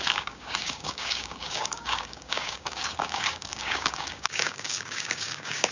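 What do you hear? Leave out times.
Hands squishing and kneading sticky white Elmer's glue slime in a bowl, making a dense run of irregular wet crackles and clicks. The slime is freshly activated with Tide detergent and is still tacky, just starting to pull away from the sides of the bowl.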